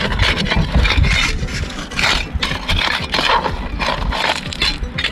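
A small all-in-one folding camp shovel digging into river-bed gravel and soil, its metal blade scraping and grinding through stones and grit in irregular strokes.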